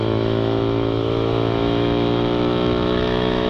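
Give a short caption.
Suzuki Satria FU 150's single-cylinder four-stroke engine running steadily as the motorcycle cruises, recorded from the rider's position on the bike.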